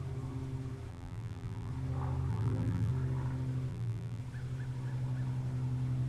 Crystal Bridges Museum of American Art, Bentonville, Arkansas, USA - Crystal Bridges Pond
Sound of the labyrinth weir system emptying into a pond at Crystal Bridges Museum of American Art interrupted by the sound of a plane.
Arkansas, United States, 8 October 2021, ~18:00